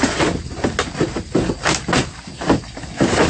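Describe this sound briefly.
A series of irregular knocks and clacks of hard objects.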